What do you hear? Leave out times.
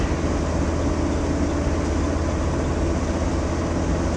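Steady road and engine noise heard inside a moving VW T4 camper van.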